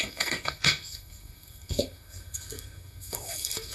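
Hands handling a sealed Funko Soda tin can: scattered light clicks and taps of fingers and nails on the metal, with one sharper click about a second in.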